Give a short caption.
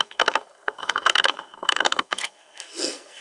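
Plastic shopping bag rustling in irregular bursts, with light clinks and scrapes as groceries are pulled out of it.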